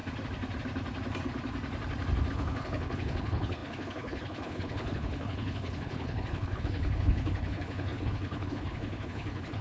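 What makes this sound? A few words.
tractor engine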